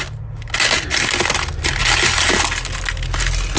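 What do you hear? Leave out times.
Costume jewellery clinking and jangling as hands rummage through a clear plastic tub of mixed earrings, chains and beads, with the tub rattling.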